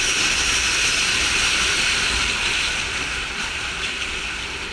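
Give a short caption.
Ducati Multistrada 620's L-twin engine pulling the bike along under steady wind rush, its pitch rising several times as it accelerates out of bends.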